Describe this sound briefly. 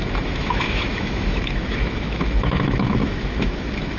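Light water lapping and splashing around a kayak, with low wind rumble on the microphone.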